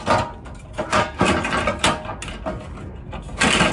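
Metal parts of a portable charcoal grill clanking and clicking as they are handled and fitted into the grill body: a string of sharp knocks, the loudest cluster near the end.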